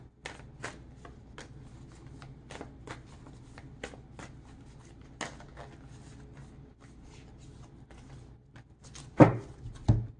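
Tarot cards being shuffled by hand, an irregular patter of light card clicks, with two louder knocks near the end.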